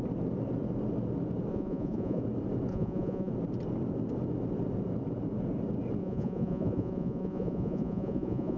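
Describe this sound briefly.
Antonov An-22's four Kuznetsov NK-12 turboprops with contra-rotating propellers, droning steadily as heard inside the cockpit on final approach.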